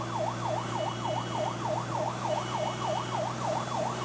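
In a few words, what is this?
siren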